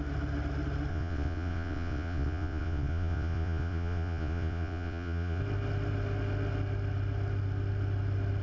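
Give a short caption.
Rotec R3600 nine-cylinder radial engine of a Hatz biplane running in flight, with wind rushing over the wing-mounted camera.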